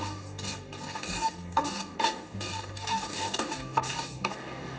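A slotted wooden spatula stirring cumin seeds as they dry-roast in a nonstick kadhai: brisk scraping strokes, about two to three a second, which stop shortly before the end.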